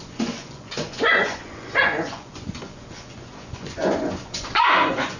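Small dog barking at its own reflection in a mirror: about five short barks, spread out, the loudest about four and a half seconds in.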